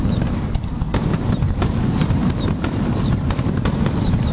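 Aerial firework shells bursting in rapid succession, a dense barrage of bangs and crackles over a continuous low rumble.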